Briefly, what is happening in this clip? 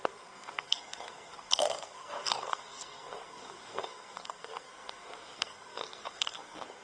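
Crisp fried breadfruit chips being bitten and chewed close to the microphone: irregular dry crunches.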